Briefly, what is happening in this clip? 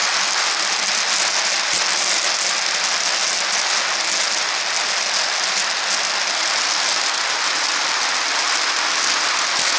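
Steady hiss of a bicycle rolling along a paved path, heard through a camera mounted on the bike, with scattered light rattles and clicks from the bike and mount.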